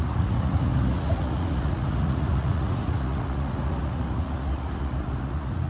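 Steady low background rumble with a faint hum, without distinct events.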